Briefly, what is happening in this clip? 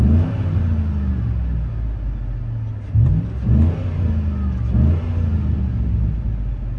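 2005 Chevy Tahoe's V8 revved in park, heard inside the cabin through its Flowmaster Flow FX muffler on a single 2.5-inch exhaust. The engine is blipped up several times, mostly in quick pairs, and drops back to a steady, deep idle between.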